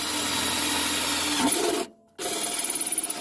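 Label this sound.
drill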